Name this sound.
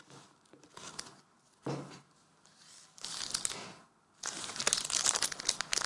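booster pack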